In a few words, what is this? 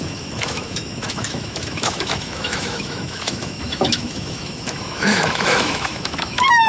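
animals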